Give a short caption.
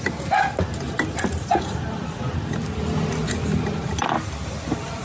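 Hand tools on a rusty cast-iron gear housing.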